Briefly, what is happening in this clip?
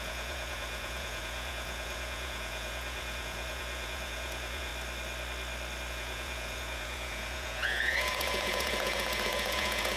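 KitchenAid Classic stand mixer running, its motor humming steadily as the flat beater churns gingerbread cake batter in a steel bowl.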